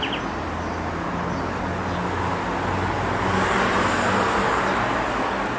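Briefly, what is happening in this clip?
Caged canary giving scattered short chirps and calls.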